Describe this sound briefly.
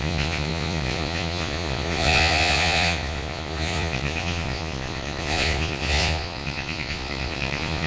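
Boat engine idling steadily with a low, even hum.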